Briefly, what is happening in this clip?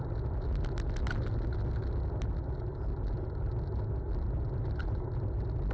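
Focus Mares cyclocross bike being ridden along a gravel path: a loud, steady low rumble of tyres on the path and wind on the bike-mounted camera's microphone.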